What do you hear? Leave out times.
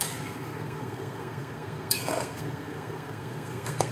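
Metal utensils clinking and scraping against a pan as stir-fried noodles are tossed: about five separate clinks.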